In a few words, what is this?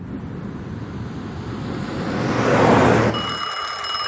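telephone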